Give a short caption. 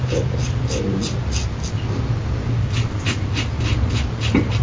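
Safety razor scraping lathered stubble on the upper lip in short, quick strokes.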